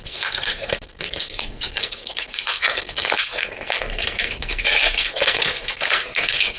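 Gift wrapping being crinkled and torn open by hand around a small package, an irregular run of crackles that grows busier in the last few seconds.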